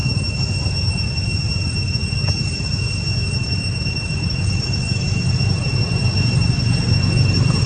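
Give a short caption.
A steady low rumble with a constant high-pitched whine over it, unchanged throughout.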